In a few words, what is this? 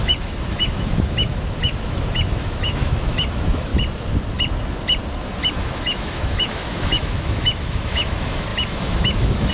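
oystercatcher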